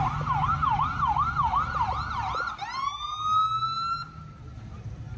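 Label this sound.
siren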